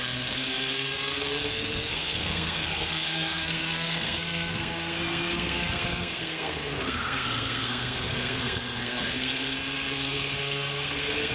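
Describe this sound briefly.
Racing kart engine heard onboard under hard load, its pitch climbing along the straights and falling sharply several times as the driver lifts off for corners.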